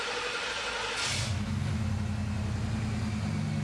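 A 1982–92 Camaro/Firebird engine starting: the starter cranks with a steady whine for about a second, the engine catches with a brief rev, then settles into a steady idle. It is running on the newly fitted lightweight lithium battery.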